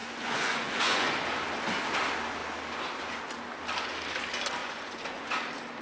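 Concrete demolition rubble crashing and clattering down, loudest about half a second in and followed by scattered knocks and clatters, over the steady hum of a running machine engine.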